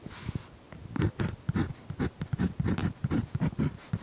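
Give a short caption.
Ballpoint pen writing Japanese handwriting on paper: a dense run of short scratching strokes.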